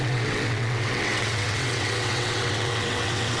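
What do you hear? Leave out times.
Case 1570 pulling tractor's diesel engine running hard under heavy load as it drags a weight-transfer sled. A loud, steady drone whose pitch sags a little a couple of times.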